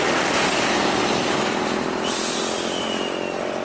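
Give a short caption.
Heavy diesel cargo trucks driving on the road amid traffic noise.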